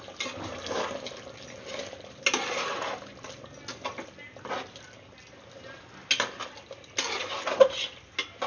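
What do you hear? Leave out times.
Metal spoon stirring thick chicken curry in an aluminium pot, mixing in onion paste.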